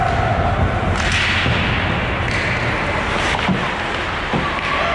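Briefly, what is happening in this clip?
Ice hockey play: skates scraping on the ice and several sharp clacks and thuds of sticks, puck and boards.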